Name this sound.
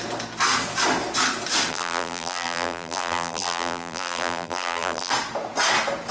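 scorp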